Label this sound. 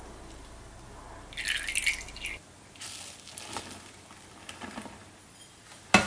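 hand mixer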